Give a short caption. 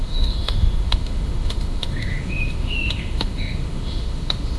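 Garden ambience: small birds chirping in short high notes and brief glides, with scattered sharp clicks over a steady low background rumble.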